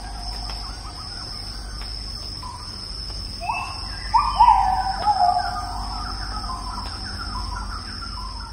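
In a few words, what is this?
bird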